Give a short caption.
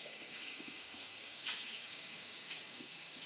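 Steady, high-pitched drone of a forest insect chorus, holding one even pitch throughout.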